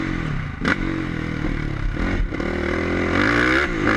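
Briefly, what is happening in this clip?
Motocross bike engine revving hard around a dirt track, repeatedly climbing in pitch through the gears and dropping off again, with a constant rush of wind noise.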